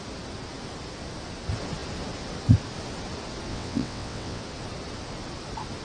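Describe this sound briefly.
Steady hiss of background noise from an open microphone on a video call, with three short low thumps.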